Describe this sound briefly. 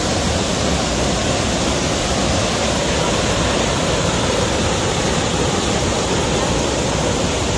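Waterfall pouring over a sandstone ledge into a rock pool.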